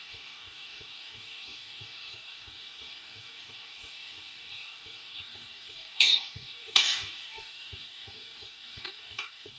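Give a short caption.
Pineapple pieces sizzling softly in hot oil in an aluminium kadai, the sizzle slowly dying down.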